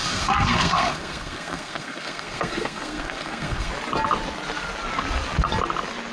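Steady rain falling, with a few sharp knocks of a knife cutting raw meat on a stone slab; the loudest comes about half a second in.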